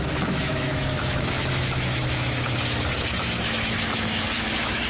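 Consolidated B-24 Liberator's four radial piston engines droning steadily as the bomber makes a low pass.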